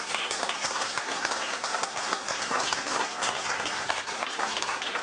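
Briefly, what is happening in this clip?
Audience applauding.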